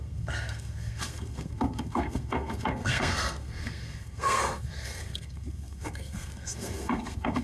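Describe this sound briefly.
A man panting and breathing hard with effort while he wrestles a seized rubber radius arm bushing off by hand. Scattered clicks and knocks of metal and rubber run through it, with a couple of sharper knocks.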